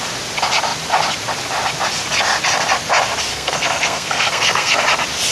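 Pen writing on paper: short, irregular scratching strokes as a line of words is handwritten, faint.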